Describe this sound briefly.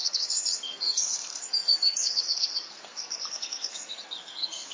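Recorded songbird chorus: several birds singing overlapping rapid trills and chirps over a soft steady background hiss.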